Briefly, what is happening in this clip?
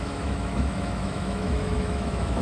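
Caterpillar 950M wheel loader's diesel engine running and pulling hard as the machine drives.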